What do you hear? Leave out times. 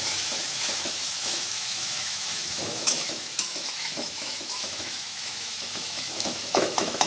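Sliced onions sizzling in hot oil in a wok, with a metal spatula scraping and tapping against the pan as they are stirred.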